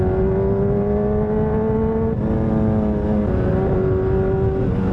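Kawasaki Ninja 1000's inline-four engine running under way on the road. Its pitch climbs slowly, steps down twice, then goes back up near the end.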